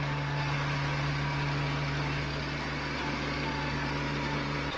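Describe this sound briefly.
A fishing boat's engine running steadily under way, a constant low hum heard from inside the wheelhouse.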